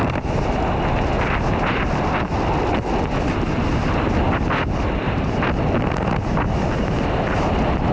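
Wind buffeting a GoPro microphone during a fast ski run, with the hiss and scrape of skis on snow; the noise is loud and steady, with brief surges every second or so.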